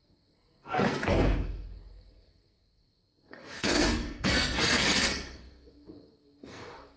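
Barbell snatch: a heavy thud with rattling about a second in as the lifter pulls and drops under the bar. About three and a half seconds in, the barbell is dropped from overhead and its rubber bumper plates slam onto the platform and bounce twice, with a smaller knock near the end.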